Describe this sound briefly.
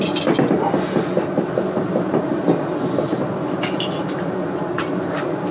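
Small metal parts being handled, clinking and knocking: several sharp separate clinks at uneven intervals.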